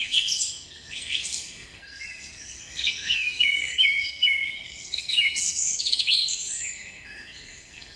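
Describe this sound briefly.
Several birds singing and chirping together in a dense chorus of short, overlapping high calls and trills that swell and fade in waves.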